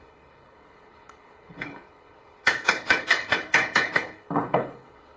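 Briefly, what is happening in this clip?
Electric arc welding on a steel exhaust muffler. A short burst of arc crackle comes first.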